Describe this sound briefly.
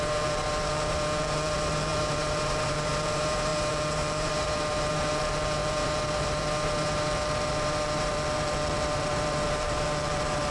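Moped engine running steadily at an unchanging pitch while riding, over a constant rushing noise.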